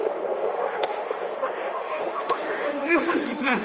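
A football kicked twice during a passing and shooting drill: two sharp thuds about a second and a half apart, echoing slightly, with players' voices calling faintly in the background.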